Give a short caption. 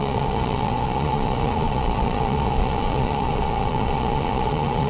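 T-45 Goshawk jet trainer in low-level flight: its single Rolls-Royce Adour turbofan and the airflow make a steady, even rush of noise carrying a constant mid-pitched hum.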